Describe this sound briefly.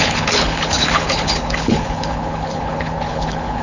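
Irregular crackling and rustling of plum-tree twigs and branches during pruning.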